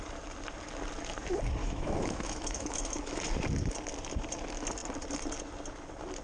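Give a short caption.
Electric BMX bike riding fast over a gravel trail: a steady crunching rush of tyres on loose gravel with a faint steady hum, broken by a few heavy thumps as the bike hits bumps.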